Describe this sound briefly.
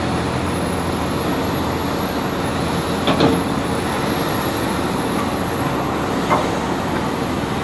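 Cat 336E hydraulic excavator at work, its diesel engine and hydraulics running steadily under load as it digs and swings the bucket. Several sharp clunks of the bucket and dirt break in.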